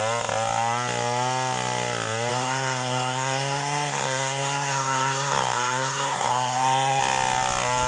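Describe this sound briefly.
Stihl two-stroke chainsaw cutting through a large tree trunk, its engine note wavering under load.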